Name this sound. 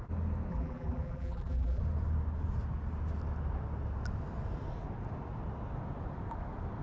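road traffic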